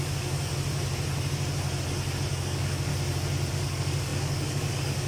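Steady low drone of running machinery, unchanging throughout.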